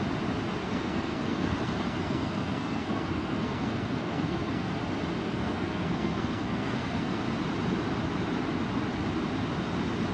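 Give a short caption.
Steady roar of the Litlverivassforsen waterfall falling down a steep rock face.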